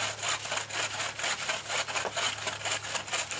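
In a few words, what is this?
hand saw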